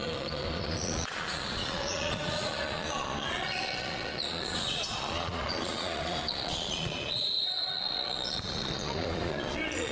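Live sound of an indoor basketball game on a wooden court: a ball bouncing, players' voices and shouts, and short high squeaks, echoing in a large hall.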